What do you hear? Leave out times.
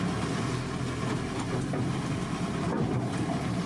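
Volkswagen Transporter T3 van driving slowly over a rough dirt track, heard inside the cabin: a steady engine hum with a few sharp knocks and rattles.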